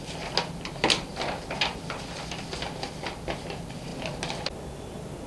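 Sheets of paper being handled and leafed through at a desk: a run of irregular short, sharp rustles and taps that stops about four and a half seconds in.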